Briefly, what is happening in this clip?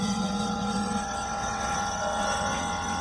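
CNC stone machining center's spindle tool working the edge of a marble slab under water-coolant spray: a steady machine whine with several held tones over a hiss.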